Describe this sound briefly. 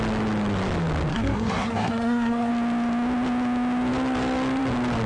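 Race-prepared VW Golf GTI engine heard from inside the cabin, driven hard up and down the rev range. Its pitch climbs.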